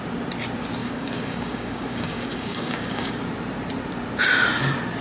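Sheets of printed paper being handled: faint rustles and light ticks over a steady low room hum, with a short louder rustle about four and a half seconds in.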